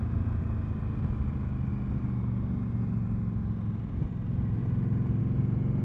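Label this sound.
motorcycle engine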